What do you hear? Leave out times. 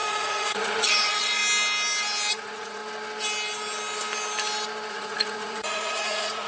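Combination jointer-planer running, its spinning cutterhead shaving boards fed over it.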